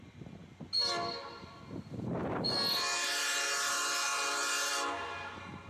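Metra diesel locomotive's air horn sounding a short blast about a second in, then a long blast of about two and a half seconds, a chord of several notes. Underneath, the approaching train rumbles.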